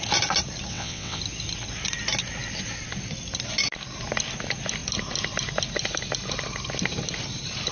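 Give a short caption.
Steel spoon scraping and clinking against an aluminium pressure cooker and a steel plate as biryani is spooned and tipped out.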